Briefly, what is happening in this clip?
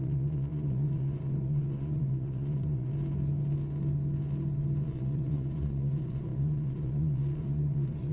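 Airbus A320 cabin noise while taxiing, heard from over the wing: the jet engines running at idle as a steady drone with a constant low hum, over a low rumble from the airframe rolling along the taxiway.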